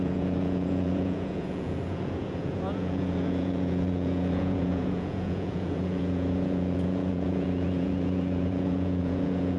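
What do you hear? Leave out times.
Heavy container-handling machinery running.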